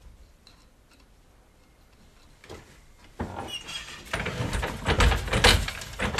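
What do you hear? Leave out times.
Wooden hand loom being worked while weaving a twill: wooden parts sliding, rubbing and knocking in two spells with a quieter stretch between.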